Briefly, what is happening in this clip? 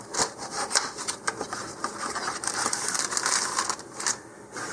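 A cardboard kit box being opened and its contents slid out and handled: cardboard rubbing and scraping, with scattered clicks.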